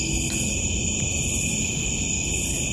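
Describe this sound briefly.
Night insect chorus: crickets trilling steadily in several high, unbroken tones, with a faint regular pulsing above them.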